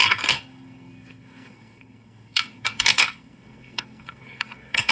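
Small metal parts and tools clinking and rattling as they are handled around an aluminium transmission case, in three short clusters: at the start, around three seconds in, and near the end.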